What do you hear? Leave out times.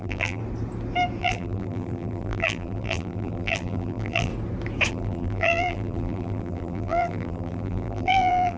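A domestic cat chattering: a string of short, sharp chirps and clicks at irregular intervals, a few of them drawn out into longer pitched chirps, over a steady low background hum.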